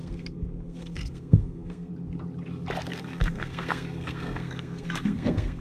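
A small hooked bass splashing at the surface beside a boat as it is reeled in and netted, with clicks and knocks of tackle and a sharp knock about one and a half seconds in, over a steady hum.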